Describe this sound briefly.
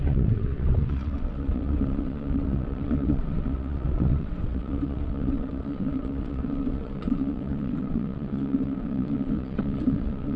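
Steady, gusty rush of wind on the microphone of a moving bicycle, with bicycle tyres rolling on smooth asphalt pavement.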